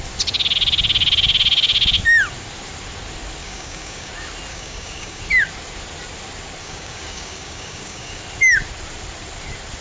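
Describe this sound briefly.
Sirtu songbird calling.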